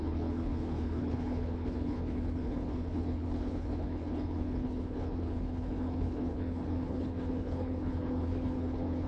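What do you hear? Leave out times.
ATV engine running steadily while the machine travels along a gravel trail, heard from the rider's helmet.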